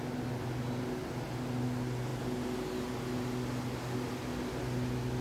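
Steady low electrical and mechanical hum with a droning tone, from an SRT Red Line electric train standing at the platform with its air-conditioning and auxiliary equipment running.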